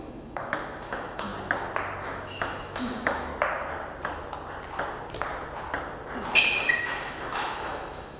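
Table tennis rally: the celluloid-type ball clicking off rubber bats and bouncing on the table in a quick, even run of about three hits a second. One hit about two-thirds of the way through is the loudest.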